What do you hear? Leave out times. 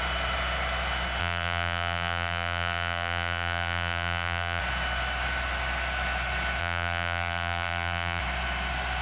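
Mitsubishi motor grader's diesel engine running steadily as it grades gravel.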